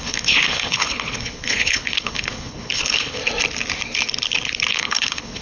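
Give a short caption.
Foil trading-card booster pack wrapper crinkling and tearing as it is opened and the cards are slid out.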